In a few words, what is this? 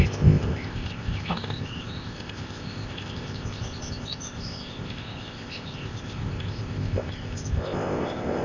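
stream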